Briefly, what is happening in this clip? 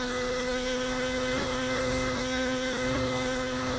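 Dynam Hawk Sky RC plane's electric motor and propeller running steadily in flight, a continuous whine with wind rush over the airframe.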